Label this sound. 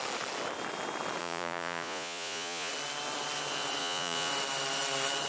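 drone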